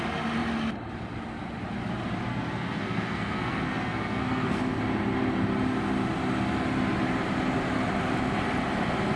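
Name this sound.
motor grader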